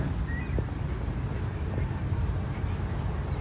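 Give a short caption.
Outdoor evening ambience: many small birds chirping.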